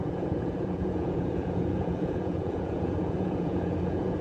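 Steady low drone of a ship's diesel machinery running, an even hum with no change in pitch.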